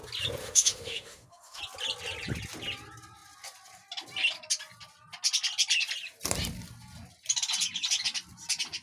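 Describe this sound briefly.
A flock of budgerigars chattering in quick high chirps and warbles, with wings flapping as birds fly about. A few dull thumps break in now and then.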